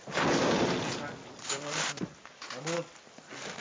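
A loud clatter about half a second in that fades over most of a second, followed by two shorter knocks or scrapes.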